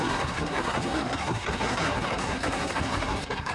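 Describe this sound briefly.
Small wooden fishing boat's inboard engine running steadily, with wind and water noise.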